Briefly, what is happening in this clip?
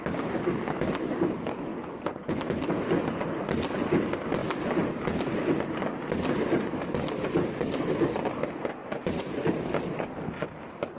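Aerial fireworks going off in quick succession.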